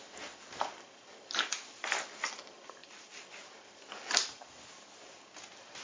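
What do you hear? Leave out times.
Vibram-soled leather patrol boots twisting and grinding squashed food and plastic packaging into a tile floor. The sound is a faint background broken by a few short, sharp scuffs.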